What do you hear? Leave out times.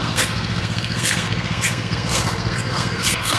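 A person gulping milk from a clay bowl.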